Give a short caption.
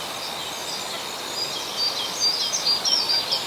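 Wild songbirds singing in marshland reeds.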